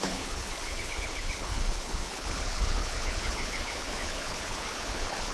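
Shallow mountain stream water rushing close to the microphone, with splashing as a net is lifted dripping from the water.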